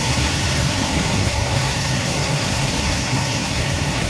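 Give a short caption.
Air rushing past the canopy of an ASK-21 glider in flight, a steady rush heard from inside the cockpit.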